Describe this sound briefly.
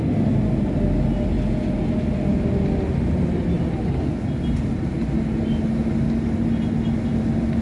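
Articulated Scania city bus under way, heard from inside the cabin: a steady engine and road drone with a whine that rises and falls several times as the bus speeds up and slows.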